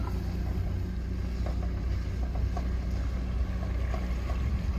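Wooden spatula stirring a pot of stew on a propane camp stove, with a few light knocks and scrapes against the pot, over a steady low rumble.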